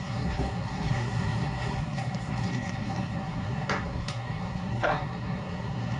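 Coconut milk poured in a thin stream into a hot aluminium wok of squash and string beans, the liquid filling the pan over a steady low hum. Two sharp taps about a second apart come near the end; the second is the loudest.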